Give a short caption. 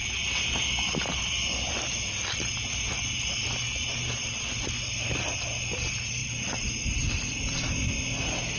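Evening chorus of crickets and other insects, a steady high-pitched trill.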